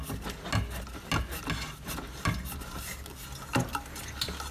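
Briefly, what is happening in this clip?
Irregular metallic clicks and clinks of brass floor-lamp parts being handled: the wire is fed through the base plate and the threaded pipe section is fitted onto the base's threaded stud.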